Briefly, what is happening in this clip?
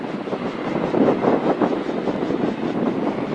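Helicopter engine and rotor running steadily, a continuous rushing noise with a faint high whine over it.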